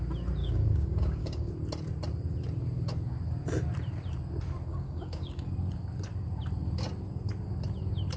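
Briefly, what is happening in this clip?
Chickens clucking in the background, with scattered small clicks and taps from eating by hand off a banana leaf. One short, louder call stands out late on.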